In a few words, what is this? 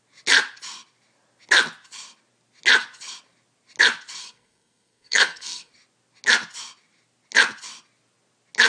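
dog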